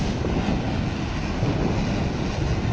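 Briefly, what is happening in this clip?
Ground spinner firework (chakri) burning on a tiled floor, giving a steady rushing hiss as it sprays sparks.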